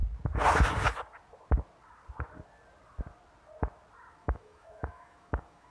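A brief rustle, then a run of about eight light clicks, roughly one every two-thirds of a second and coming slightly faster near the end.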